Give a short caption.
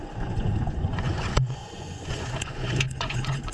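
Underwater ambience heard through a GoPro housing: a steady muffled rumble with scattered clicks and scrapes as the diver moves through kelp.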